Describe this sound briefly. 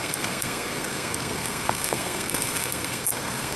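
Small scissors snipping into a crested gecko eggshell: a handful of sharp, scattered clicks over a faint background hiss.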